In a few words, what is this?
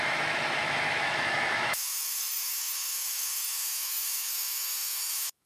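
lathe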